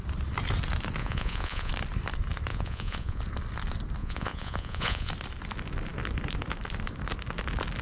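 Small campfire of foraged twigs and sticks burning, crackling with irregular sharp pops and snaps; the loudest pops come a little under two seconds in and about six and a half seconds in.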